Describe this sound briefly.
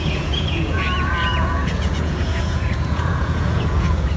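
Birds chirping and calling faintly over a low, steady outdoor rumble.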